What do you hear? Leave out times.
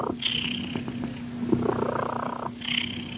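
Flame point Siamese cat purring faintly while being petted.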